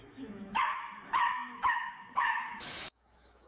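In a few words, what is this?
dog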